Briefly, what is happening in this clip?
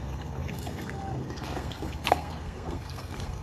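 Canoe being paddled through calm water: soft splashing and dripping from the paddle strokes.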